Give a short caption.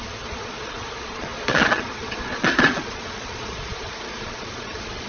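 Honey bees buzzing around an open hive.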